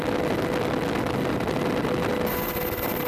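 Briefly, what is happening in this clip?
Steady engine and machinery noise with a constant hum, changing character at cuts.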